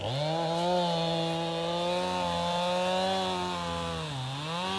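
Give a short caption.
Stihl two-stroke chainsaw cutting a fallen tree trunk.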